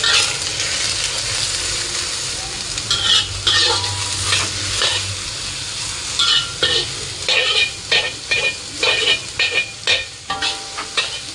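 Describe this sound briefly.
Sliced onions sizzling in oil in a wok, stirred with a metal spatula that scrapes and clinks against the pan again and again.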